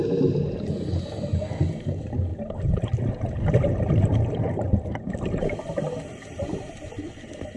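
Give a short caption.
Underwater ambience picked up by the camera.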